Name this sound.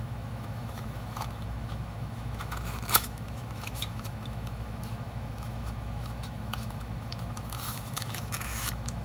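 plastic bag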